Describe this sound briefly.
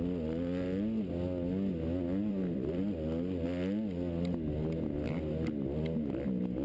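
Honda CRF450R dirt bike's single-cylinder four-stroke engine under a rider's throttle, heard close from the bike.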